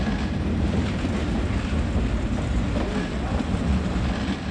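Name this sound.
train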